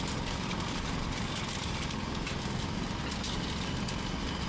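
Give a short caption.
Heavy machine engine running, a steady low rumble with scattered light clicks and knocks.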